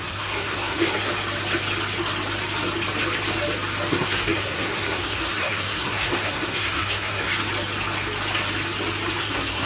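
Water splashing steadily into an aquarium as it is refilled, with a thin stream poured slowly from a plastic jug trickling into the surface. A low steady hum runs underneath.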